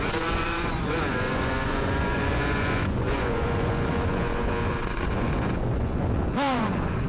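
Yamaha F1ZR's single-cylinder two-stroke engine being ridden hard: its pitch climbs, dips back at each gear change and climbs again, then falls sharply as the throttle closes about six and a half seconds in. Heavy wind rumble on the camera microphone lies under it.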